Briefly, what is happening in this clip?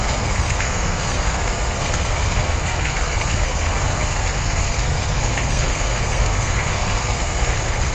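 Steady, even hiss of background noise with a few faint ticks.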